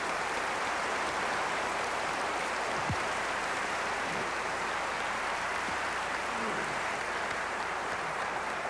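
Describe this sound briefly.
Large audience applauding.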